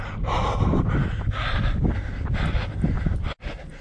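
A runner's hard breathing on an uphill road climb, about two breaths a second, with wind buffeting the microphone.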